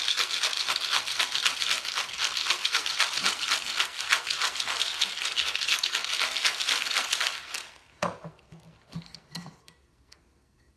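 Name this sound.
cocktail shaker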